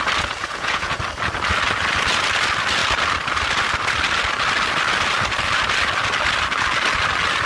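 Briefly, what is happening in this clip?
Motorcycle riding at highway speed: steady wind rush over the engine and tyre drone.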